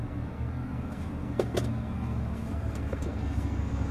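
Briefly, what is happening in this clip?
Road traffic rumbling past, heard from inside the cabin of a car stopped at a red light.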